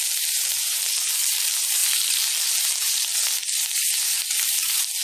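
Sliced onions and green chillies sizzling steadily in hot oil in a black iron kadai.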